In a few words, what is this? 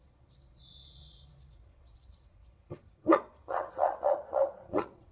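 dog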